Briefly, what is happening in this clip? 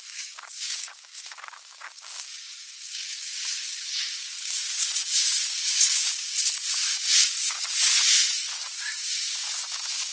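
Rustling and crackling of a large heap of freshly cut green fodder plants as it is pressed down and bound with rope by hand.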